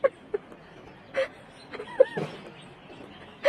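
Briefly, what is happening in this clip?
Bursts of laughter in short runs of repeated syllables, with high sounds that rise and fall in pitch among them.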